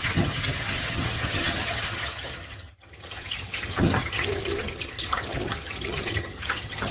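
Spring rolls deep-frying in a wok of hot oil: a steady hiss that drops out briefly about two and a half seconds in, then returns quieter with small crackles and one sharp knock soon after.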